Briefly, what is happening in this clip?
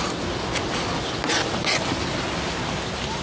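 Kitchen knife cutting through tomatoes onto a plastic cutting board: a series of sharp taps of the blade hitting the board.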